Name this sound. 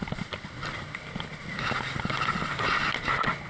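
water spray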